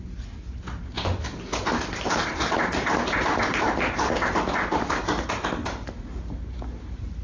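Small audience clapping, starting about a second in, growing, then dying away after a few seconds.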